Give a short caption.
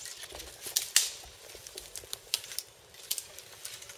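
Dry dead lower branches of conifer trees snapping as they are broken off by hand.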